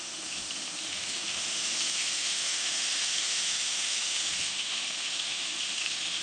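Buttered salmon fillets sizzling on the hot grill plate of an electric hot pot and grill combo, a steady hiss with small crackles that grows louder about two seconds in.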